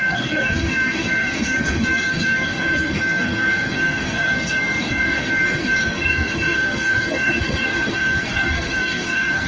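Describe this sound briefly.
Freight train's tank cars and covered hoppers rolling past at speed: a steady rumble and clatter of steel wheels on the rails. A steady high ringing tone sounds over it throughout.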